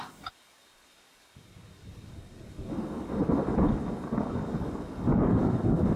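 A low rumbling noise that builds up after about a second of dead silence and swells twice, loudest in the second half.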